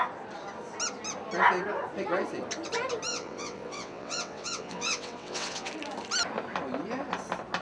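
Squeaky toy squeezed over and over, a string of short, high squeaks that each bend up and down, about two a second, to draw a Yorkshire terrier's attention for a photo.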